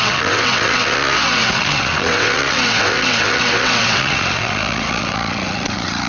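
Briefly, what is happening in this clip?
Modified Predator 212cc single-cylinder OHV engine, fitted with an upgraded camshaft, running just after a warm start. Its throttle is blipped by hand again and again, so the pitch rises and falls in quick revs, in two runs of revs with steady running between them.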